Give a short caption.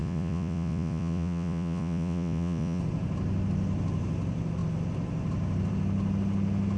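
Duramax V8 turbodiesel pickup engine heard from inside the cab, working under steady load as it tows a semi up a steep grade.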